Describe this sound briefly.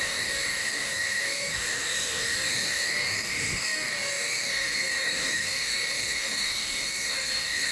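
Small FPV quadcopter's brushless motors and propellers whining steadily, heard from the camera on board the drone; the pitch dips and rises a little a few times as the throttle changes.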